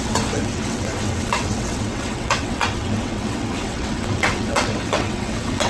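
A wooden spoon stirs chicken feet in a hot frying pan. The stew sizzles softly, and the spoon knocks sharply against the pan several times.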